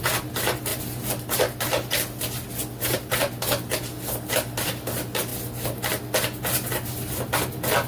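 Tarot cards being shuffled by hand: a run of quick, irregular card flicks and slaps, over a faint steady low hum.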